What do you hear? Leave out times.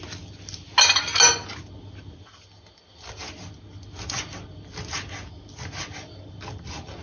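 Knife cutting raw chicken breast into cubes on a plastic cutting board: scattered taps and clicks of the blade on the board, with a few louder knocks.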